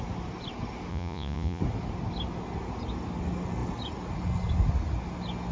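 Low rumble and steady hum of the EMD GP40 diesel locomotives approaching from a distance. Over it a bird chirps repeatedly in short, falling notes.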